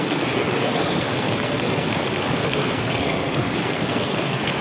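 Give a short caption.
Heavy rain falling steadily, drops splashing on wet paving and puddles.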